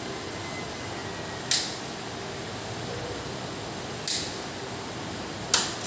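Four sharp metallic clicks from a wrench as bolts are tightened on a bare Range Rover engine block: one about one and a half seconds in, one near the middle, and two close together near the end, over a steady background hiss.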